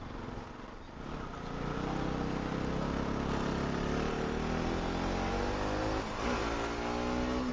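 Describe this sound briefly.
Bajaj Pulsar NS200's single-cylinder engine pulling hard up a hill road.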